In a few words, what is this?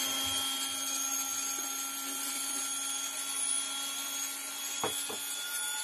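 hand mixer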